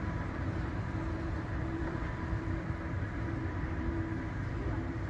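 Interior noise of a Siemens A1 metro train car: a steady low rumble with a level hum that cuts in and out every second or so.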